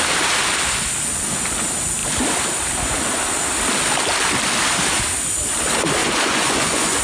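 Shallow seawater swishing and lapping, in slow swells, with wind rumbling on the microphone. One short click about five and a half seconds in.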